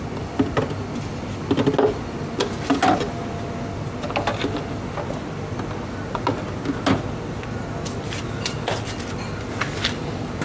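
Engine oil glugging out of a plastic jug into a funnel: irregular gulps, clicks and small knocks, loudest about two, three and seven seconds in.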